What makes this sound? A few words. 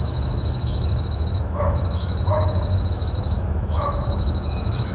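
dog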